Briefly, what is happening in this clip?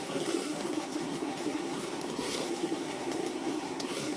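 Diced beef dusted with flour sizzling in a cast-iron skillet while two wooden spatulas toss and scrape it, over a steady low hum.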